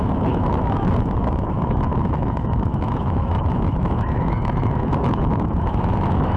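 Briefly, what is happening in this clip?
Mine train roller coaster running along its track, recorded from on board: a loud, steady rumble and clatter of the train's wheels, mixed with wind on the microphone.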